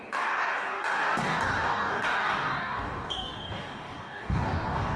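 Volleyball play in an echoing sports hall: several sharp hits and thuds of the ball, with a brief high steady squeak a little past the middle and voices underneath.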